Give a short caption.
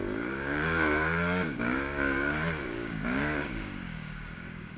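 Dirt bike engine revving up and easing off over and over, its pitch rising and falling with each burst of throttle and gear change, heard close from the rider's helmet.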